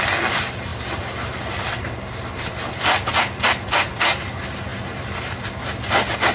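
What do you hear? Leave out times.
Foam-covered sponges squeezed and worked by hand in thick soap suds, giving a continuous wet squishing and crackling of lather.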